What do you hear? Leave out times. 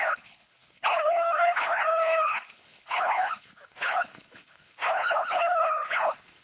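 Beagle hound baying.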